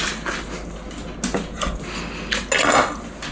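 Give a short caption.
Light clinks and taps of kitchen utensils on a wooden cutting board.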